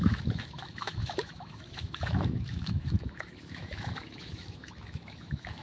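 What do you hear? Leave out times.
Footsteps wading through shallow water and mud, with irregular splashes and sloshing.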